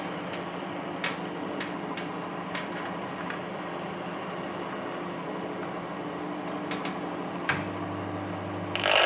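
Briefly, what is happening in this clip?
AM radio speaker buzzing with interference picked up from a running microwave oven.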